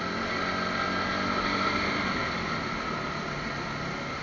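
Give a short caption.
Motorcycle engine running with wind and road noise, picked up by a budget helmet-mounted action camera's built-in microphone.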